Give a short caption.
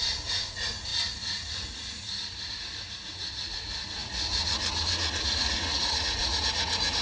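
Model LMS Beyer-Garratt locomotive running along the track, with the high whine of its small electric motor and gearing and a rapid, even ticking.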